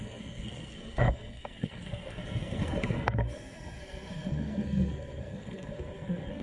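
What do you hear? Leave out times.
Scuba diving heard through a camera in an underwater housing: a constant low rumble of water and handling noise, with repeated bursts of exhaled regulator bubbles and clusters of knocks on the housing.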